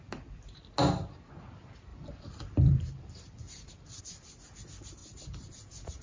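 A glued paper strip being rubbed flat by hand on a tabletop, in quick even strokes, several a second, through the second half. Before that, a sharp click about half a second in and a dull knock about two and a half seconds in as the glue stick is capped and set down.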